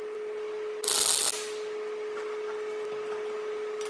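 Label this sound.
welder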